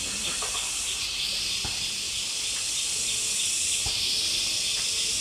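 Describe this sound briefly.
Steady, high-pitched buzzing of an insect chorus in woodland, stepping louder and softer a few times.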